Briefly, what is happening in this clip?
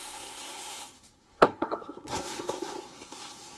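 Aerosol cleaner sprayed through a straw nozzle onto a small carburettor mixture screw.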